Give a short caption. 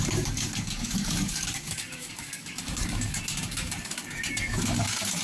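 A flock of domestic pigeons cooing in low, repeated phrases.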